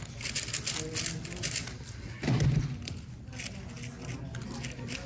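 A megaminx being turned fast in a speedsolve: quick runs of plastic clicks and clacks as the faces are snapped round, with one short, louder, deeper sound about halfway through.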